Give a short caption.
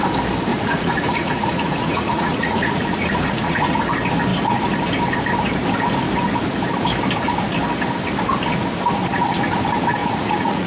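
Water trickling and splashing steadily into a shallow gravelly pool, a continuous patter of small drips and splashes with a few louder plops now and then.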